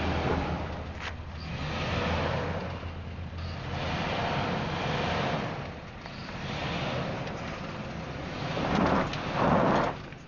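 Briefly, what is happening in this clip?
Toyota Tacoma pickup's engine running at low revs as the truck crawls slowly over a rocky dirt ledge. The noise swells and fades.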